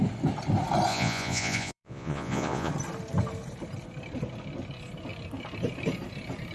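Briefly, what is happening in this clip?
JCB 3DX backhoe loader's four-cylinder diesel working under load, with a rapid low knocking beat and a pitch that rises and falls as the hydraulics lift the loaded front bucket.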